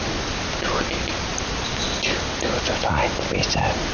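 A person whispering in short, breathy bits, with a few small sharp clicks in between; it is busiest in the last second.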